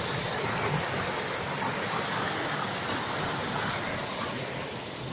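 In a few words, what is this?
stream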